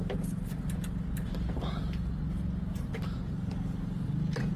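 An engine idling steadily, with a few light clicks and a sharper knock about four and a half seconds in.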